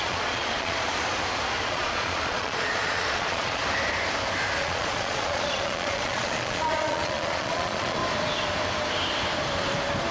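Diesel-hauled passenger train running away along the track, a steady even rumble of wheels on rail. Faint wavering tones rise above it about six and a half seconds in.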